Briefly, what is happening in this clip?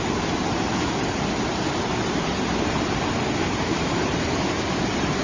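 Steady rush of muddy floodwater pouring down a small creek swollen by heavy rain.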